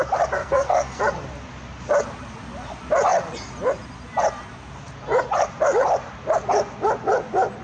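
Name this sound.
dog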